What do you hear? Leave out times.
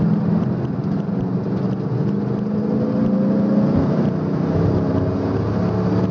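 Fourth-generation Chevrolet Camaro Z28's 5.7-litre V8 heard from inside the cabin at track pace, its note repeatedly rising as it accelerates through the gears and dropping back as it lifts off and shifts.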